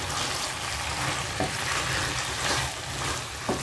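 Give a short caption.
Squid, corn and onion in sauce sizzling in a coated wok at medium heat while a spatula stirs and scrapes through them, with a few light knocks of the spatula against the pan.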